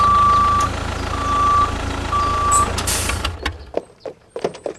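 A vehicle's reversing alarm beeps three times at a steady pitch, about one beep a second, over a low engine rumble. A short hiss follows the last beep, then the rumble stops and a few scattered knocks are heard.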